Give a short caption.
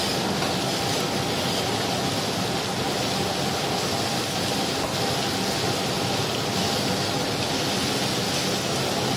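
Steaks, pork chops and eggs sizzling steadily on a hot flat-top griddle.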